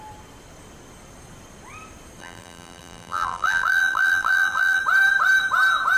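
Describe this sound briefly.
Bird-of-paradise calling: a few faint calls.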